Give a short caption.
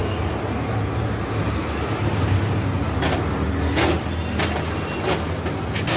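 Sharp metallic clinks and knocks of a car's CV joint being worked by hand: its steel balls and cage are fitted into the outer race and the joint is turned to check the fit.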